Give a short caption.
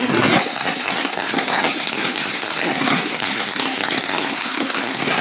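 Loud crowd noise at a heavy-metal concert, picked up by an overloaded phone microphone that turns it into a dense, crackling distortion.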